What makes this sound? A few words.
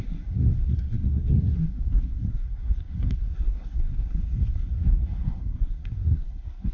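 sheep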